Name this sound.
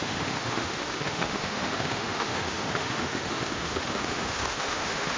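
rain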